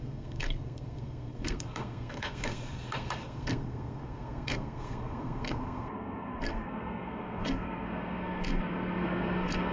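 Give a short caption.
Irregular sharp clicks and taps, like a pen tapping on a desk, over a steady low hum.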